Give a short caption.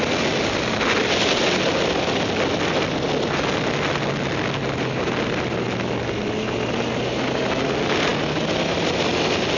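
Wind rushing over an onboard camera on a Honda CBR954RR sportbike at track speed, loud and steady.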